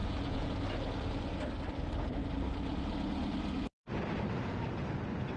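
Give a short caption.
Off-road vehicle driving, its engine running under heavy noise, with two abrupt cuts.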